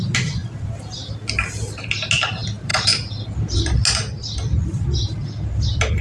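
Metal spanner clicking and clinking against the casing bolts of a monoblock water pump as they are loosened: irregular sharp metallic ticks a few times a second.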